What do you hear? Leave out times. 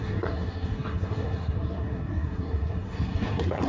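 Sharp knocks of cricket balls in practice nets, a ball striking bat and pitch.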